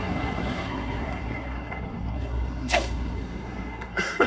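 1992 Freightliner with a Caterpillar 3406 diesel idling with a steady low rumble. About three seconds in comes one short, sharp hiss of air, as of the air brakes being set. A few quick clicks follow near the end, as the cab door is unlatched.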